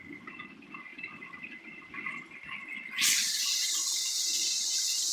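Hurricane wind and rain, a low rumbling rush; a little over three seconds in, a loud steady hiss of rain and wind sets in suddenly and holds.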